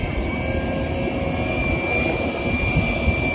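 An aircraft engine running out of sight: a steady low drone with a high, thin whine held over it.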